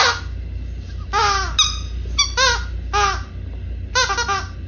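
Rubber squeaky toy being bitten by a dog: a loud, hissy burst at the start, then a run of about five short squeaks with a wavering pitch.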